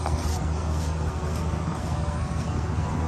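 Steady low outdoor background rumble with a faint hiss above it and a few light ticks, no voices.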